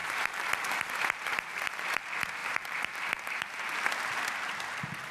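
Audience applause with one pair of hands clapping close to a microphone at a steady pace of about three to four claps a second. The close claps stop about three and a half seconds in and the applause dies away soon after.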